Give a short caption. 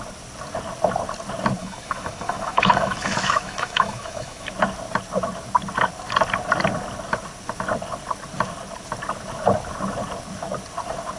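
Small waves lapping against a plastic kayak's hull, with scattered irregular knocks and clicks.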